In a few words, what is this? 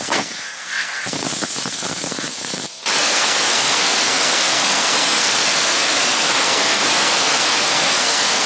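spray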